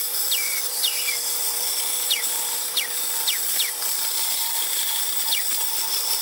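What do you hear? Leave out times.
A band saw cuts a circle out of a thin wooden crate board: the motor hums steadily while the blade saws through the wood.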